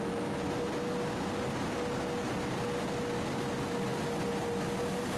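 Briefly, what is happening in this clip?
Electric train pulling away, its traction motors whining over the loud running noise of the train.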